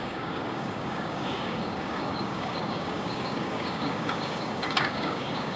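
Steady rolling noise of a bicycle being ridden along a park path, with wind on the microphone. About four and a half seconds in comes a short rattle as the bicycle goes over a bump.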